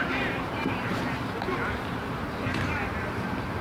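Shouting voices of players and coaches on an outdoor football practice field, with a few sharp smacks of footballs slapping into hands, the loudest about one and a half seconds in and near three seconds.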